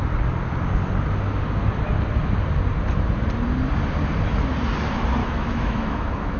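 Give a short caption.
Road traffic on a city street.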